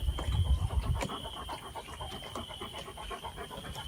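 Komondor puppy blowing bubbles into the water of a plastic tub with its muzzle under the surface. A loud burst of bubbling breath in the first second is followed by lighter, rapid bubbling pops.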